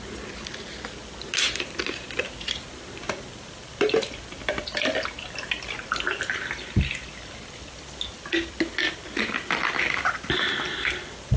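Scattered clicks, taps and small handling noises as hands move things about at the table, with one sharp click about one and a half seconds in and a busier run of small sounds near the end, as a hand reaches into the sauce-covered seafood boil.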